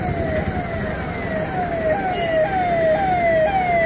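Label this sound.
siren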